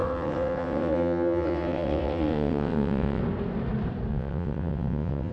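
Race car engines running hard on the track, several engine notes rising and then falling in pitch over a few seconds as the cars go by.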